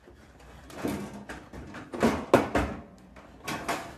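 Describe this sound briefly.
Black plastic carry handles being pushed and wiggled on the red sheet-metal case of an Anbull diesel air heater.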